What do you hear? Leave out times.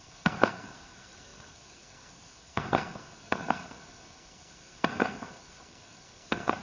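Aerial firework shells bursting overhead, each bang trailing off briefly.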